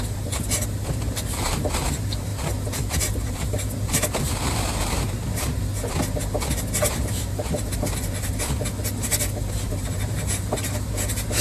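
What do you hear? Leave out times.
Pen scratching on paper while writing Chinese characters by hand, a run of short strokes and lifts, over a steady low hum.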